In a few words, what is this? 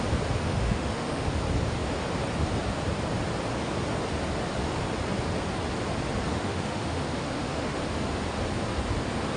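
waterfall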